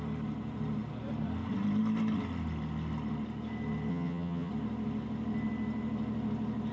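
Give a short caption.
Ferrari F12 Novitec N-Largo S's V12 idling steadily.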